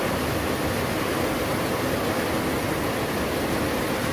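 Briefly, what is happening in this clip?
A steady, even hiss of background noise that does not change.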